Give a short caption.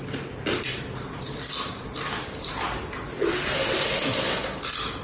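Chewing and crunching of crispy fried street snacks close to the microphone: irregular crisp crunches and mouth sounds, a few of them louder.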